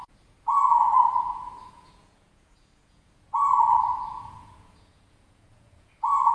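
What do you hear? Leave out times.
Local perkutut (zebra dove) cooing.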